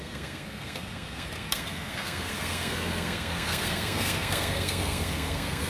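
A motor engine running steadily with a low rumble that grows slowly louder over the last few seconds, with a couple of light clicks near the start.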